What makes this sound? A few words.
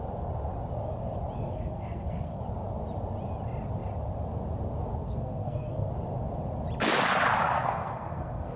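gunshot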